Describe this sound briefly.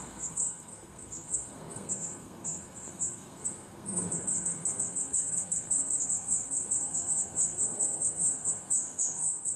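Black redstart nestlings begging.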